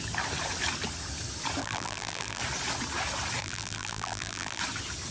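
Shallow pond water splashing and trickling lightly as hands scoop and pour it, with a few small splashes over a steady background hiss.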